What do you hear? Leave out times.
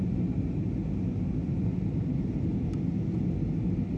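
Steady roar of a passenger airplane in flight, heard inside the cabin: engine and airflow noise, deep and even, with a faint high whine above it.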